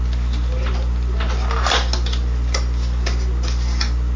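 A few light clicks and taps of cardboard makeup packaging being handled, the sharpest about two seconds in, over a steady low hum.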